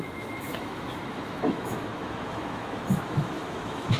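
A DLR light-rail train running at the station platform: a steady, even noise of wheels and motors.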